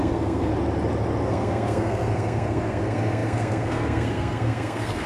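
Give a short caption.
A steady low rumble, even in level, with the sea washing against the rocks beneath it.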